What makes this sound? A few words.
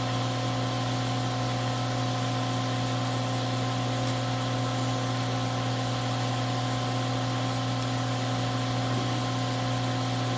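mains hum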